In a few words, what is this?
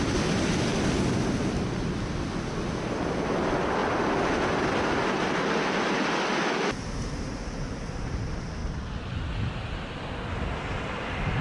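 ocean surf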